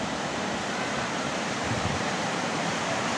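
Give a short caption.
Shallow rocky forest stream rushing and splashing over stones and small cascades: a steady, even rush of water.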